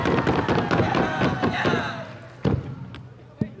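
Audience clapping and cheering in a quick patter, dying away about two seconds in, then a few sharp knocks.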